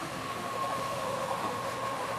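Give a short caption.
Electric motor and CNC-machined Delrin gearbox of a 3D-printed RC snow blower driving its impeller, pumping water out of a tub through the chute.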